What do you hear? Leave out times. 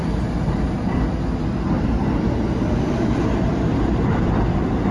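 R68 subway train leaving the station.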